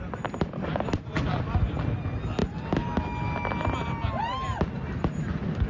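Aerial fireworks bursting: a steady run of sharp bangs and crackles. A long whistling tone comes in about two and a half seconds in, holds, then bends up and down just before the end.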